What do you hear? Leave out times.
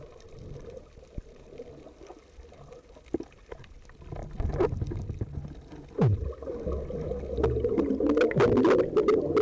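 Muffled underwater sound through an action camera's waterproof housing: a low rumble with scattered knocks and clicks.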